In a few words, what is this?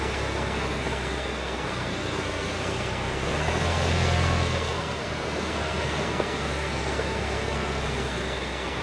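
vehicle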